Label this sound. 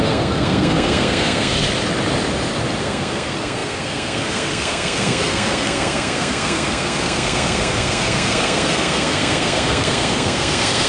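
ocean waves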